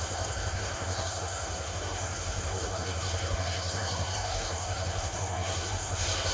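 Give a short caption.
A pair of CC 205 diesel-electric locomotives heading a long coal train, heard from a distance running slowly as they approach, with a steady low pulsing engine drone.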